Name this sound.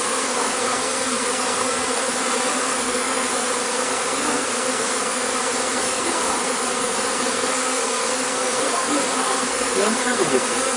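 honeybee swarm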